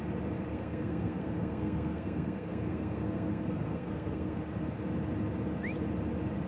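Excavator's diesel engine idling steadily, a constant drone with a steady hum. A short rising chirp about five and a half seconds in.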